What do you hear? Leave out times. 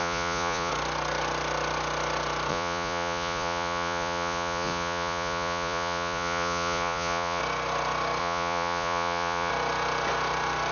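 Hydraulic log splitter's small engine running steadily while the ram drives an ash round into a four-way wedge.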